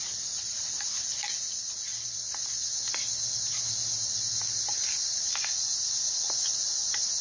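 A spoon stirring thick cornmeal batter in a glass bowl, with scattered light clicks of the spoon against the glass and one sharper click about a second in. A steady high chirring of insects runs underneath.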